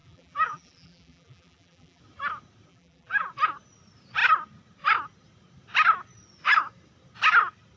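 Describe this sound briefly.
Grey francolin calling.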